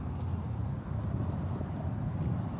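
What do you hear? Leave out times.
Steady low rumble of road traffic.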